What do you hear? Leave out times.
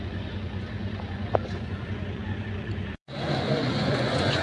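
Steady vehicle engine hum heard from inside the back of a police truck, with one sharp click.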